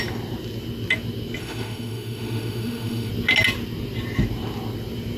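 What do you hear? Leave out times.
Metal parts of a UFP A-60 trailer brake actuator clinking and tapping as they are handled, in irregular sharp clicks, with a steady low hum underneath.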